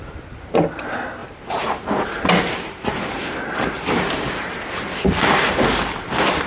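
Clothes hangers sliding and clicking along a closet rod as hanging garments are pushed aside by hand, with fabric rustling. The clicks come irregularly, a sharper one a little under two and a half seconds in.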